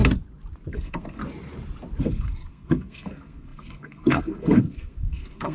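Water slapping irregularly against the hull of a small boat afloat at sea, in short bursts every second or so.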